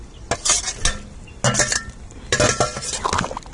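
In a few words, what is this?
utensils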